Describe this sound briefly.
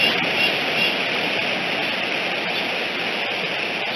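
Steady outdoor hiss from the wildlife camera's microphone.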